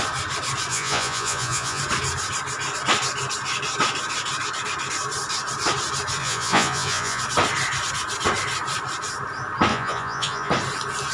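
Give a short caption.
Sandpaper being rubbed by hand over a scooter body panel in steady, rapid strokes, the sanding that prepares the surface for spray paint.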